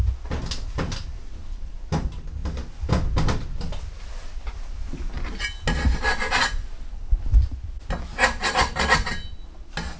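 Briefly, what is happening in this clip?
Steamed-bun dough balls being rubbed and pushed across a wooden board: a run of short rubbing, scraping strokes.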